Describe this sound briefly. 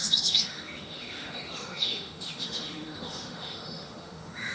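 Birds chirping.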